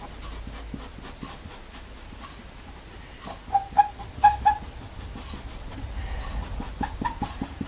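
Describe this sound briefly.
Pastel pencil scratching over textured pastel paper in runs of short, quick strokes.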